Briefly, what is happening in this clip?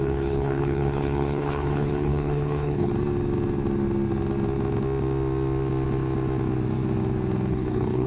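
Suzuki GSX-R150 single-cylinder engine running through a WRX GP5K1 aftermarket full-system exhaust while the bike accelerates on the road.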